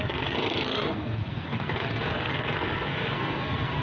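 Busy street noise: a steady low rumble of motorcycle engines with the hubbub of a crowd, and a louder rushing burst lasting about half a second, close to the start.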